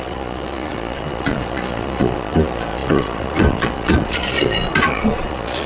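Light metallic clinks and knocks, about a dozen in a few seconds, as the rear brake caliper is handled and hung out of the way behind the rotor, with a short metallic ring past the middle. A fan hums steadily underneath.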